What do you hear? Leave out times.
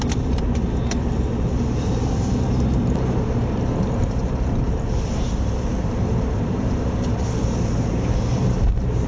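Car engine and road noise heard from inside the cabin while driving.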